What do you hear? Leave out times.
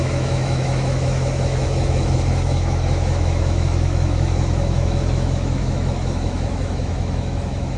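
Adelaide Metro 3000 class diesel-electric railcar's engines running steadily as the train moves slowly along the platform.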